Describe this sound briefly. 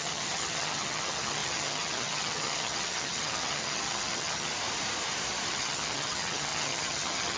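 Steady, unbroken rush of a fast-flowing mountain stream.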